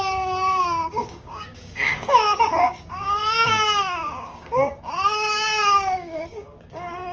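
Baby crying: a run of long wails that rise and fall in pitch, about four of them, with a ragged, broken cry between the first two. The parent guesses the baby is getting sleepy.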